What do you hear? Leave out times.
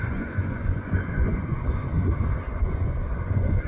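Boeing C-17A Globemaster III's Pratt & Whitney F117 turbofan engines running steadily while the aircraft stands parked, a constant whine over a low rumble. Gusts of wind buffet the microphone throughout.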